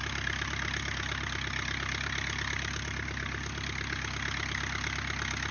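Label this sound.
aircraft engine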